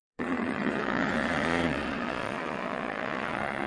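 A motor vehicle going by on the street, engine and road noise loudest in the first two seconds, then fading away.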